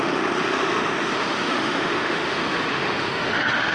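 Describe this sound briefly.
Toyota Land Cruiser's engine running steadily.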